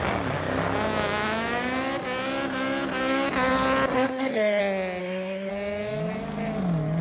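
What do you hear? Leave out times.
Car engine revving hard, its pitch rising and falling over and over, with tyres squealing as the car slides sideways through donuts.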